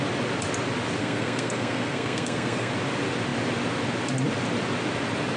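A few faint computer mouse clicks, several in quick pairs, over a quiet room hiss.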